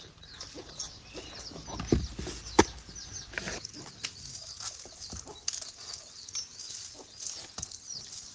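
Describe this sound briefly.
Birds chirping over and over, short high calls repeating throughout. A few sharp knocks and clatters from handling cooking things.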